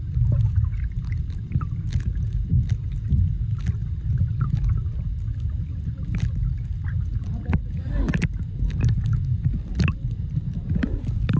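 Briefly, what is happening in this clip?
Muffled underwater sound picked up by a camera held below the surface while snorkeling: a steady low rumble of water moving against the housing, with scattered short clicks and crackles.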